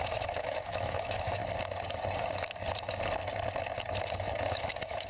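Mountain bike ridden fast down a rough rocky dirt trail, heard through a handlebar-mounted camera: a steady rolling rumble with frequent knocks and rattles as the bike hits rocks and roots.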